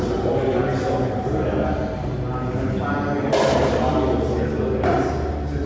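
Indistinct voices in a gym, with one sharp thud about three and a half seconds in.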